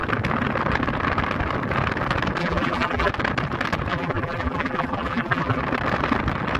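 Steady rushing road and wind noise of a moving vehicle, heard from aboard it.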